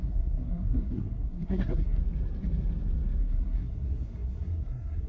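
Low steady rumble of an off-road 4x4's engine running, heard from inside the cab. Brief raised human voices come in about one and two seconds in.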